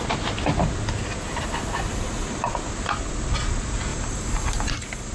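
Small, scattered plastic clicks and taps from handling and prying at the casing of a wireless wall-switch panel, with the sharpest click about four and a half seconds in.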